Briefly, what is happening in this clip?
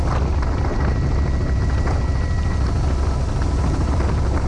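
Helicopter engine and rotor running steadily in cruise flight, heard from inside the doors-off cabin as a loud, unbroken heavy rumble with faint steady whining tones above it.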